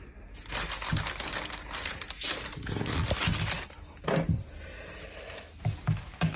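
Thin paper wrapper of a pressed sheng pu-erh tea cake crinkling and rustling as it is handled, with a few sharp clicks near the end.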